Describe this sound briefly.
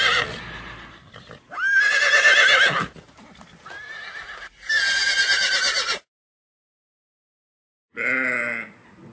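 Horses whinnying, about five loud, quavering neighs one after another.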